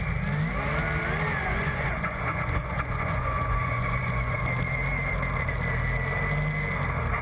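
Yamaha Nytro RTX SE snowmobile's four-stroke three-cylinder engine running at trail speed, heard close from the rear bumper with track and snow noise. Its pitch climbs about half a second in, and a high whine runs along with it through the middle.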